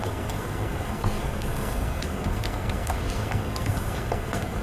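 Light, irregular clicks and ticks of a small Phillips screwdriver turning out screws in a laptop's hard drive bay, with a sharper click about a second in.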